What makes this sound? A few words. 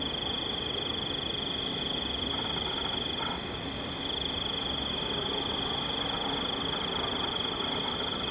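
cricket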